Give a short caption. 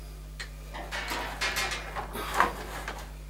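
Hands handling a gas boiler's plastic control panel.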